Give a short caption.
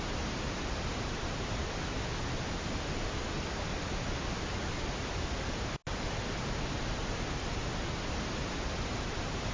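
Pink noise test signal for checking speaker channels: a steady, even hiss across the whole range.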